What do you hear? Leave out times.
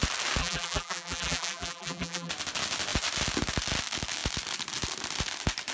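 Fireworks going off without pause: a ground fountain spraying sparks with a steady hiss, over a dense, irregular run of sharp firecracker pops and crackles.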